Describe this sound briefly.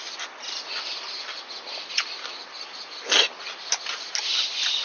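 Close-miked eating of kimchi stew and rice: wet chewing and lip smacking as a steady run of small crackles and clicks, with chopsticks tapping the pot and bowl.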